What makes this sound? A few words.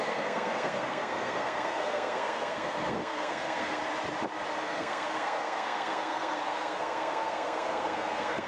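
train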